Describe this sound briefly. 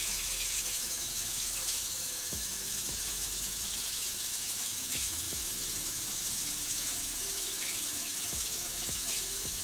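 Kitchen faucet running steadily into a sink as a zucchini is rinsed under the stream.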